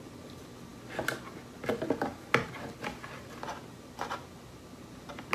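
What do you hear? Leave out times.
The stainless-steel grounds cup of an OXO Brew conical burr grinder being pushed and wiggled into its slot in the base: a scatter of faint scrapes and light clicks. There is no distinct latching click; the cup doesn't clip in tightly.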